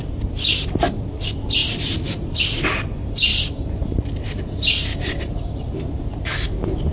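Small birds chirping in short, high-pitched calls, one or two a second, over a steady low background rumble.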